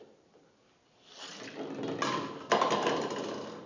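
A hollow plastic toy ball rolls along a wooden tabletop, building up over about a second, then knocks into plastic toy bowling pins. There are two sharp clatters about half a second apart, the second the loudest, and two pins are knocked down. The clatter rings briefly and fades.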